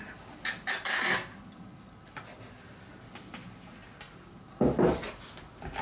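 Glass demijohn holding cleaning liquid being handled: a short burst of clinking and sloshing about half a second in, then a thud with a clink as the heavy glass jar is set down on a wooden table about four and a half seconds in.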